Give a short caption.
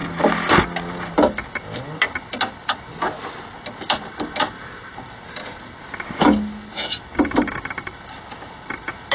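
Steel roller chains clinking and rattling against sprockets and the metal frame as they are worked onto the sprockets by hand.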